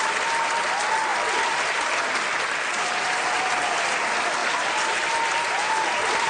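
Crowd applause: dense, steady clapping, with now and then a thin pitched whoop sliding up and down above it.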